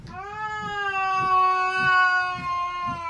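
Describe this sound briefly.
A small grey-and-white cat yowling: two long, drawn-out calls of steady pitch.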